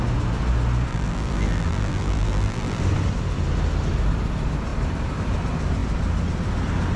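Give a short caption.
Road traffic: passing vehicles give a steady engine and tyre rumble.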